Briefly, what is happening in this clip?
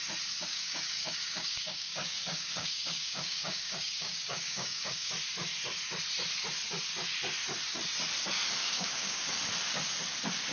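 Queensland Railways DD17 class steam locomotive 1051 passing close by under steam: rapid exhaust beats over a loud steam hiss as it approaches.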